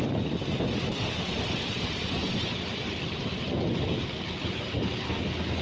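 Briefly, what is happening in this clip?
Wind buffeting the microphone over the rumble of road and engine noise from a moving motorcycle in traffic, a continuous rushing noise that swells and dips.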